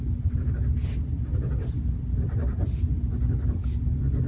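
Pen writing on a paper savings-challenge card as the printed circles are marked off: a series of short, faint scratching strokes.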